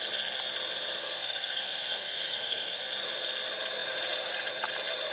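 Electric motor and drivetrain of a HoBao EPX 1/10 RC semi truck whining steadily at high speed as the rear slick tyres spin on asphalt in a burnout. The truck is too light to get much grip.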